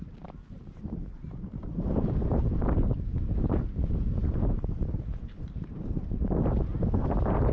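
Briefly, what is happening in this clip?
Wind buffeting the microphone.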